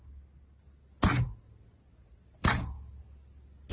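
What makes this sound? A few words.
slime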